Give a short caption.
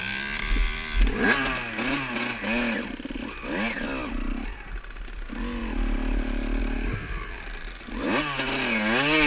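Dirt bike engine revving, its pitch climbing and falling again several times as the throttle is opened and closed while riding a trail.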